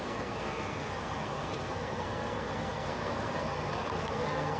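Fire engine's diesel engine running steadily with a low drone, getting a little louder near the end.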